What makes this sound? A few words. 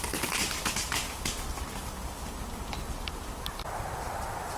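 horse hooves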